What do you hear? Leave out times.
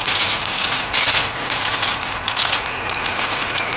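Clear plastic Lego parts bags crinkling and crackling as they are handled.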